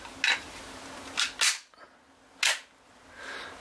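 Sharp metallic clicks of a Ruger 22/45 Lite .22 pistol being handled as it is cleared, the action and the empty magazine clicking. There are about five clicks, the loudest a close pair about one and a half seconds in.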